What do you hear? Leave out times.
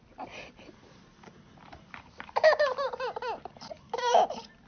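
Babies laughing, high-pitched, in several bursts with short pauses between.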